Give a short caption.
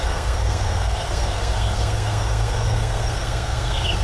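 Outdoor ambience with a steady hiss.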